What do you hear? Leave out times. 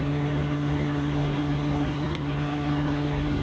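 John Deere 1025R compact tractor's three-cylinder diesel running steadily under load while pulling a Sweep-All PSP sweeper over pavement.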